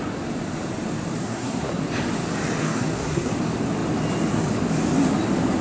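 Kintetsu electric local train pulling into a station platform, its low running rumble growing steadily louder as it draws near, with faint high squeals in the second half.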